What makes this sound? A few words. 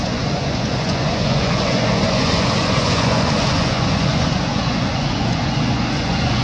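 vehicle engine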